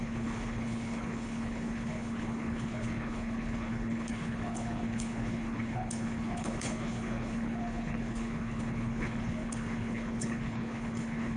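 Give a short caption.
Steady room hum holding one constant pitch.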